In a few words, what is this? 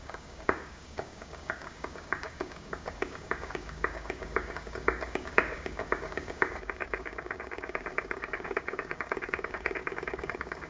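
clicking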